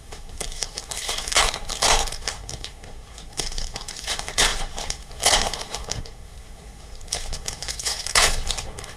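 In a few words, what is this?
foil card pack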